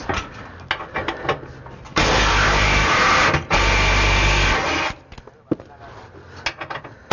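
DeWalt 20V cordless impact driver hammering bolts loose in three bursts of about a second each, the first two close together from about two seconds in and the third near the end. Light clicks and knocks of the socket and hands come before and between the bursts.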